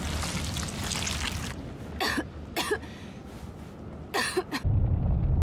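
A young woman coughing from dust in three short fits, the middle one a quick double cough. A low rumble dies away at the start and a low rumble comes back about four and a half seconds in.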